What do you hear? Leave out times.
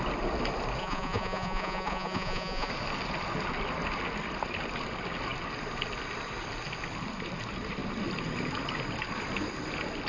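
Underwater ambience heard through a camera's waterproof housing: a steady watery hiss with fine crackling throughout.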